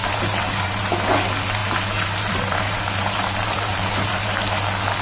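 Cornflour-coated sweet corn kernels deep-frying in hot oil in a kadai, a steady, faint sizzle with a few small pops. The kernels are nearly done frying.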